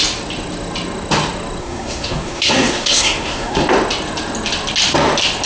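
Rubber balloon being batted about by a border collie and a child's hand: a series of sharp taps and thumps at irregular intervals, about eight in all.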